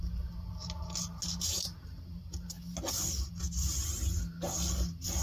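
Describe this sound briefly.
A scoring tool and a bone folder rubbing and scraping along a plastic ruler on kraft cardboard as fold lines are scored, with scattered clicks and taps of the ruler and tools on the cutting mat. A steady low hum runs underneath.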